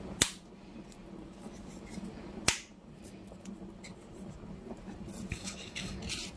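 Stiff, flat dumpling strips being snapped into pieces by hand: two sharp snaps about two seconds apart, then a few fainter cracks near the end.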